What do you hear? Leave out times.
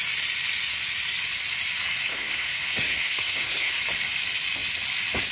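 Fish frying in oil in a small pan on a portable gas stove: a steady, loud sizzle.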